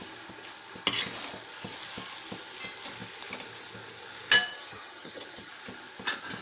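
Steel spatula stirring and scraping cooked brown rice biryani in a kadai, mixing the rice into the masala. The spatula clinks against the pan three times, the loudest about two-thirds through with a brief metallic ring.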